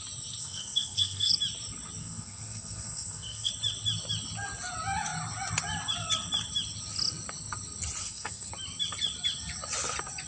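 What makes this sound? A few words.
bird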